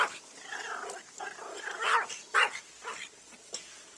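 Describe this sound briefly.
Small dog barking repeatedly in short, sharp yaps.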